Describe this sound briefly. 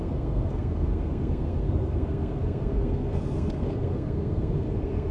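Steady low rumble inside a car driving on a highway: road and wind noise heard from the cabin.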